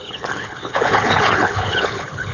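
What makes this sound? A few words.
footsteps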